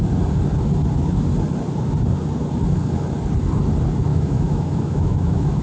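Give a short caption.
A steady, deep low hum with no break or change, the strange humming heard every night, whose source is unknown.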